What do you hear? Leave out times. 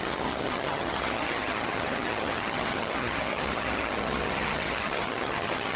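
Mountain stream cascading over granite boulders in small waterfalls: a steady, even rush of falling water.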